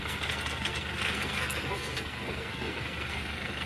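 Truck engine idling steadily, heard from inside the cab, with a brief hiss a little over half a second in.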